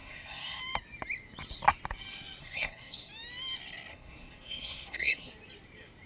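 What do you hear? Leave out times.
Lorikeets chattering close up while they feed from a nectar cup: many short calls that bend up and down in pitch. Several sharp clicks come through.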